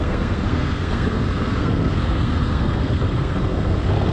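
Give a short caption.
A motor vehicle under way: steady engine and road noise, with heavy wind rumble on the microphone.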